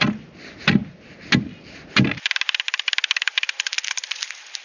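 An ice breaker chopping into frozen pond ice, with four sharp strikes about two-thirds of a second apart. From about halfway through, a fast run of high crackling clicks follows.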